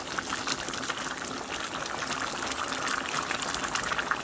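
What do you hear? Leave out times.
A pot of green beans, potatoes and ham hock boiling steadily.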